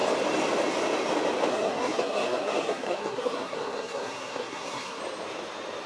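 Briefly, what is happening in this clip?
Steel wheels of a CSX mixed freight train's cars rolling past on the rails, a steady rumble with fast clicking over the rail joints.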